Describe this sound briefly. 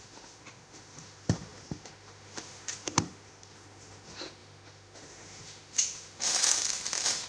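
Handling noises.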